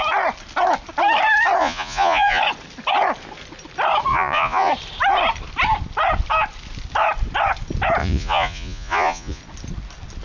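Beagles barking and baying in short repeated calls, about two a second: the cry of hounds running a rabbit. The calls stop about nine and a half seconds in.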